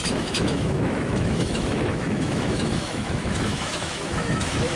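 Steam locomotive of a WW2 trench-engine type moving on the rails, heard from its footplate: a steady rumble of the engine and wheels on the track, with a few sharp clicks.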